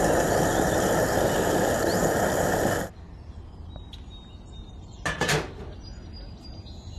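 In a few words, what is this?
tractor engine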